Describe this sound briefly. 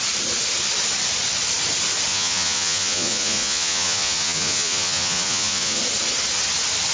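Gravity-feed paint spray gun spraying gray primer.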